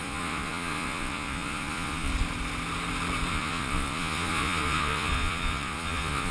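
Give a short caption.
Quad ATV engine pulling away.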